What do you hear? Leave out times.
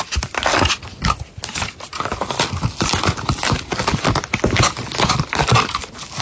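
Rapid crackling and crinkling of soft clay being squeezed and pulled out of a plastic ice-cube tray by hand.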